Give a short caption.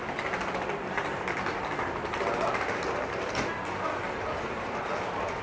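Outdoor street ambience of a pedestrian shopping lane: indistinct chatter of passers-by over a steady background hum.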